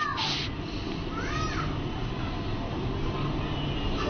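Two short animal calls, each rising and then falling in pitch, the second about a second and a half after the first, over a steady low background noise.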